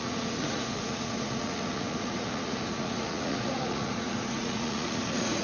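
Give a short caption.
Steady hiss of water jets from charged fire hoses over the even hum of an engine-driven pump.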